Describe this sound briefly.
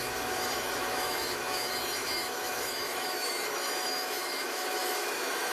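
Table saw running and ripping through a glued-up strip of small wooden pieces.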